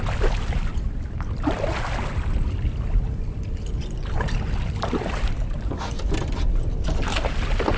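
Wind and water lapping against a small boat, with scattered sharp clicks and splashes as a hooked bull redfish is fought on rod and reel; the fish thrashes at the surface near the end.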